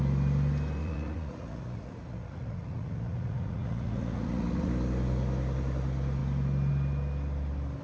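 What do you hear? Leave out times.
Diesel engine of a Peterbilt 379 semi truck under way.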